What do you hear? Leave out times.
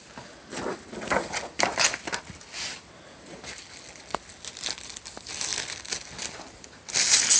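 Clear plastic sleeve and paper packaging crinkling and rustling as they are handled, in scattered bursts.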